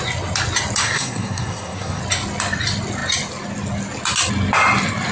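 Utensils clinking and knocking against a nonstick wok as mayonnaise is scraped from a pouch onto chicken and stirred in. The sharp knocks come irregularly, and the loudest one falls about four and a half seconds in.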